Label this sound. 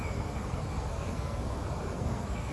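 hound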